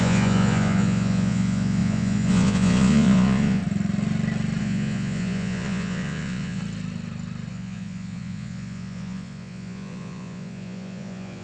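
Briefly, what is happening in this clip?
Small engine of a children's mini ATV running as the quad is ridden, a steady drone.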